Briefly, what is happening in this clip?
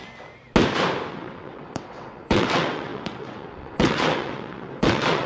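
A 16-shot Epic 'Beast' consumer fireworks cake firing.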